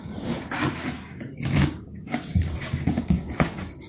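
Packing tape being ripped off a cardboard shipping box and the cardboard flaps pulled open. It comes as a series of short scraping, tearing rustles with a few knocks.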